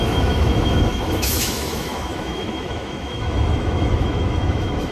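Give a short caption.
Pacific National freight train with 81 class diesel locomotives running through a station, the locomotives' low engine drone carrying on as a long rake of container wagons rolls past with steady wheel-on-rail noise.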